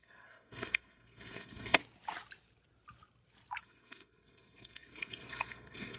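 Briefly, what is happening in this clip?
Shallow reedy pond water splashing and dripping as it is stirred by hand.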